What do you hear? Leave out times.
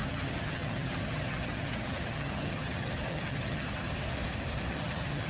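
Waterfall in high flow plunging into its pool: a steady, loud rush of falling water with a deep rumble underneath.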